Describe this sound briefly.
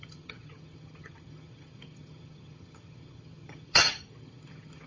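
A metal fork set down on a ceramic plate with one sharp clink, the loudest sound. Before it come a soft thump and faint clicks of cutlery and eating, over a steady low hum.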